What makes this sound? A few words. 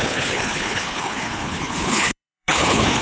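ocean waves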